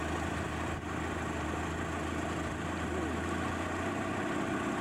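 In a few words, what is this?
motorboat engine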